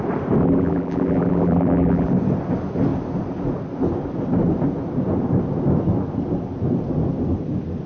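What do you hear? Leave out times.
Thunder rolling.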